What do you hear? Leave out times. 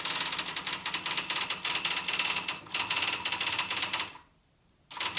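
1988 IBM electric typewriter typing stored text out automatically.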